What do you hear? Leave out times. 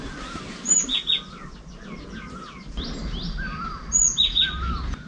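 Small birds chirping.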